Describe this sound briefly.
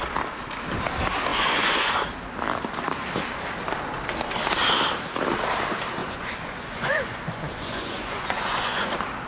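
Game-play noise from a small-sided 3v3 game: continual scraping and gliding, with many short knocks and impacts.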